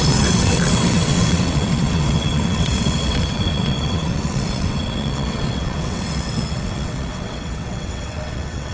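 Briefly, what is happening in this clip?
Freight train of covered hopper and tank cars rolling by on the rails with a heavy low rumble and thin high wheel squeal.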